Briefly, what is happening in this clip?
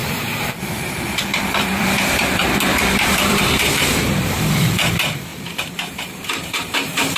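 Oxy-acetylene welding torch running steadily on a motorcycle's steel frame.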